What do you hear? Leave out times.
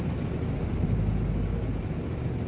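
Steady low engine and road rumble of a moving vehicle, heard from inside.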